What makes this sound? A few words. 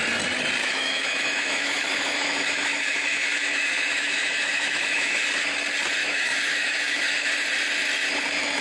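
hand mixer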